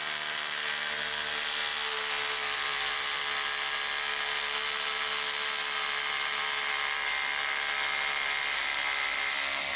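INGCO 20V cordless rotary hammer drilling a hole into a wall with a 10 mm SDS-plus bit, running steadily under load.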